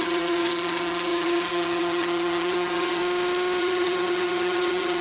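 Brushless electric motor and propeller of a Mini Skywalker FPV plane in flight, heard from the onboard camera as a loud, steady whine. Its pitch rises slightly about three and a half seconds in.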